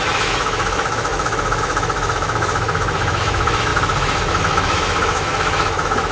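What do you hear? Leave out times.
A steady machine hum with a fast, even pulse, under soft gritty swishes of a rotary cutter rolling through layered cotton fabric on a cutting mat.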